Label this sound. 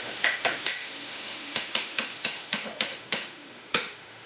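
hammer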